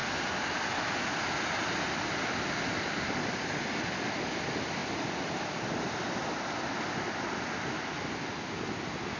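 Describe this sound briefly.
Ocean surf breaking and washing up the beach.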